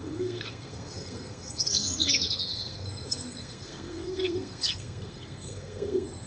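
Outdoor birdsong: small birds chirping, with a dense trill about two seconds in, while a pigeon coos low and repeatedly underneath.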